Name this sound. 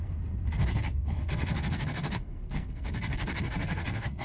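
hand saw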